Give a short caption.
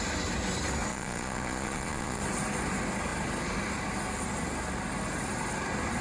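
Air ambulance helicopter running steadily on the ground, its engines and rotor producing a continuous noise with a steady whine, as it waits to lift off.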